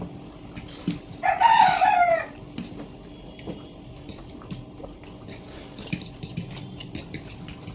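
A single loud call about a second long, nearly one and a half seconds in, its pitch falling at the end. Around it come small clicks of forks against plates as noodles are eaten.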